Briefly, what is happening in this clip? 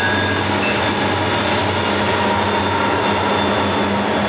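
A lash-up of three EMD GP-35 diesel locomotives, turbocharged V16 engines working hard, passing close by with a steady deep engine drone.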